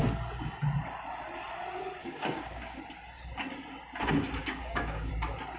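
Caterpillar E120 hydraulic excavator at work: a burst of soil pouring from its raised bucket right at the start, then scattered knocks and clanks.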